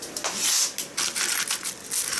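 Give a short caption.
Metal spoon scooping frozen chopped green garlic from a plastic tub.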